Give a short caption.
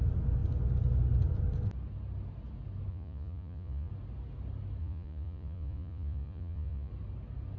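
Shuttle bus running on the road, a steady low rumble of engine and road noise.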